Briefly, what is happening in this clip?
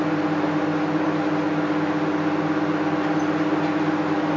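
Microwave oven running with a steady mains hum while it heats a crucible to melt scrap brass in its kiln.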